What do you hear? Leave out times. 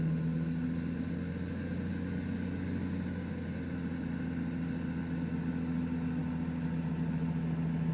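Vehicle engine running with a steady low hum.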